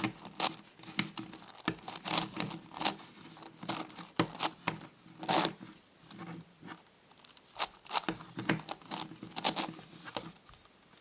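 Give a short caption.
An MF8 Gigaminx's plastic layers being turned rapidly by hand, giving dense runs of clicks and clacks.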